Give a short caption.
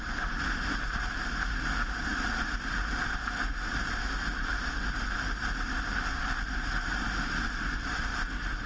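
Steady rushing noise of a bicycle in motion: wind on the microphone and tyres on the road, with a deep rumble and no distinct events.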